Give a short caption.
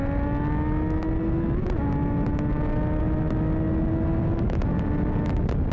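Suzuki GSX-R 750's inline-four engine, with a Yoshimura exhaust, pulling hard under full acceleration.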